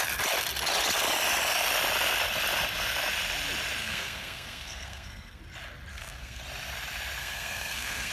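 WLtoys 18429 1:18 RC buggy, converted to a Racerstar 2435 brushless motor, launching with two sharp bursts right at the start and driving off over gravelly asphalt. Its motor, gear and tyre noise fades as it gets farther away until about five and a half seconds in, then grows louder again as it comes back.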